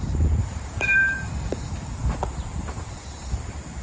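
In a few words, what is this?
baseball glove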